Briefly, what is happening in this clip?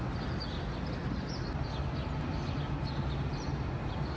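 Outdoor city ambience.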